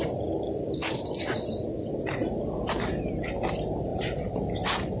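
Crickets keep up a steady high-pitched drone, with a few short ticks scattered through it over a low rustling noise.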